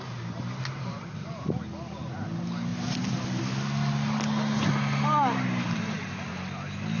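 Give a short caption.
ATV engine running steadily as the quad churns through a mud hole.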